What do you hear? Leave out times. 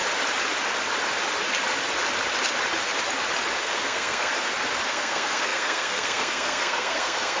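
Shallow rocky stream running over small cascades: a steady rush of water.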